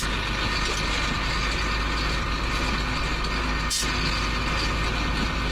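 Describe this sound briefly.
Chenglong heavy truck's diesel engine running steadily, heard from inside the cab as a constant low drone.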